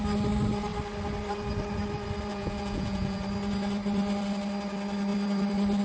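Power sander running with a steady hum while sanding the car's sheet-metal body panel toward bare metal.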